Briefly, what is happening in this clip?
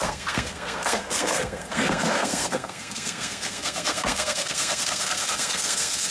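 Gym chalk being rubbed and crushed by hand through a stainless steel mesh sieve and stirred in the powder: a dry, scratchy rasping.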